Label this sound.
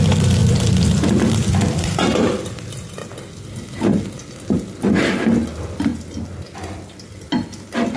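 cookware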